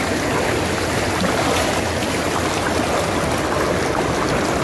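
Lake water sloshing and splashing as a cast net with fish caught in it is dragged through the shallows by a wading fisherman, with a few sharper splashes near the end.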